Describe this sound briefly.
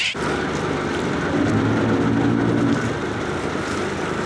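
A sooty tern nesting colony calling: many birds at once in a dense, high chatter.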